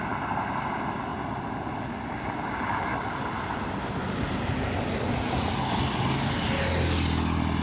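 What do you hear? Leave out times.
Highway traffic passing close by: trucks, cars and motorcycles go by one after another. Each vehicle's engine and tyre noise rises and fades as it passes.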